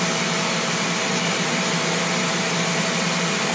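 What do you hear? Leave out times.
Steady whir and hum of a Ninja Foodi XL countertop grill's fan running while it air-fries, with a constant low hum and a faint steady tone over it.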